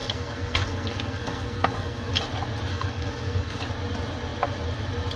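Kitchen range hood fan running with a steady hum, with a few light clicks of a wooden spoon and nuts knocking in a skillet as the nuts are stirred into the syrup.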